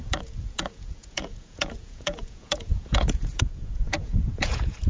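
Ice chisel (pešnya) chopping a fishing hole in thin first ice: rapid, uneven strikes of the steel point on the ice, a few per second, with the crack and scatter of ice chips.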